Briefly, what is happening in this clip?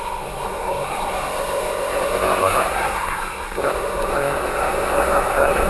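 Warrior Mk2 radio-controlled model boat's motor whining out on the water, its pitch rising and falling as the throttle changes, over a steady wash of wind and water noise.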